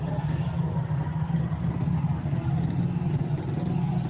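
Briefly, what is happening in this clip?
Street traffic in a busy market lane.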